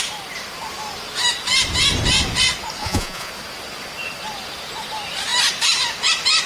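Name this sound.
parakeet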